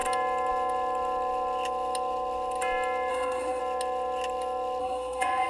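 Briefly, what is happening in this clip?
Howard Miller grandfather clock movement striking its tubular chimes: a ringing note.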